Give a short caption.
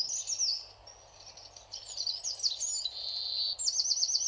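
Songbirds singing.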